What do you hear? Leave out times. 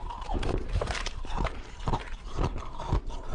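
Soft crushed ice being bitten and chewed close to the microphone: a dense run of crunches.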